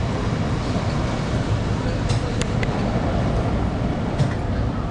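Steady low rumble of shop background noise with faint voices, broken by a few short, light clicks about two and a half seconds in and again near the end.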